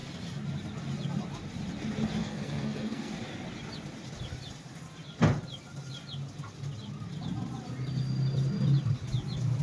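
Birds chirping in short high notes throughout, among backyard poultry, with one sharp knock about halfway through and a low steady hum beneath.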